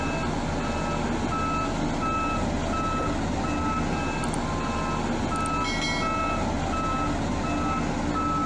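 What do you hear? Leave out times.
Dynapac single-drum road roller's diesel engine running steadily.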